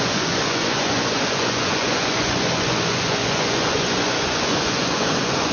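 Steinsdalsfossen waterfall's falling water heard close up from behind the curtain of water: a steady, even rush.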